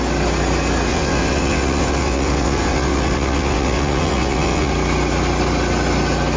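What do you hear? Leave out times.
Gasoline engine of a Woodland Mills portable band sawmill running steadily under load as the band blade saws through an eastern cedar log.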